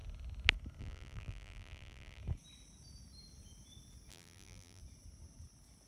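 Steady, high-pitched chirring of insects. For the first two and a half seconds, low rustling and knocking in dry leaves and ground litter lies over it, with one sharp click about a second in. After that the chirring goes on alone.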